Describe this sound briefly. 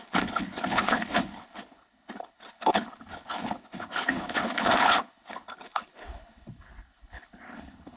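Dry split kindling sticks rustling, scraping and clattering against each other as they are handled in a plastic crate.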